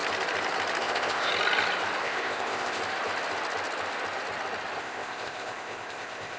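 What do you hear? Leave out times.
Engines of vintage farm tractors running steadily at low speed as the tractors drive past one after another. There is a brief, louder burst late on.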